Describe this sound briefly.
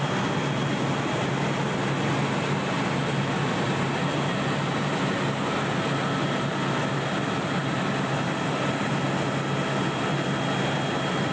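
Helicopter in flight, heard from inside the cabin: a loud, steady drone of engine and rotor.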